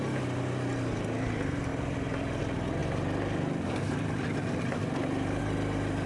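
IZh Jupiter-3 motorcycle's two-cylinder two-stroke engine running steadily under way, its pitch shifting slightly about a second in.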